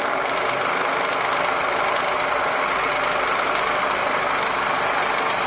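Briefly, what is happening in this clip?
Milling machine end mill cutting a step into a metal bar, with steady cutting noise over the running spindle.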